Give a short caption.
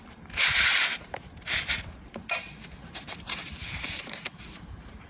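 Stiff card and paper rustling and sliding in bursts as an ornate invitation card is handled and opened and a folded letter is pulled out, with light knocks of the card being handled.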